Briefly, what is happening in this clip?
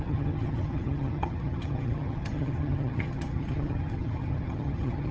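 Flip-phone keypad buttons being pressed: a few scattered sharp clicks and a couple of very short high blips, over a steady low hum.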